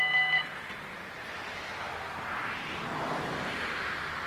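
Level crossing warning bells ringing rapidly, then stopping about half a second in as the barriers finish lowering. After that a soft rushing noise swells and fades.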